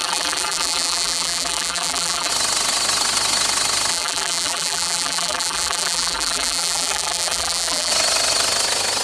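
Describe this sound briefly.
Ford Ranger 3.0-litre Duratorq TDCi four-cylinder turbo-diesel engine running steadily at idle, heard up close with the bonnet open.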